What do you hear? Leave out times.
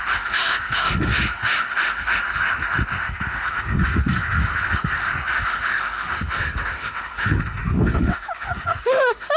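A flock of ducks quacking together in a continuous chattering chorus.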